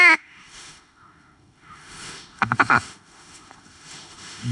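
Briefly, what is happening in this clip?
Hen mallard quacks blown on a duck call.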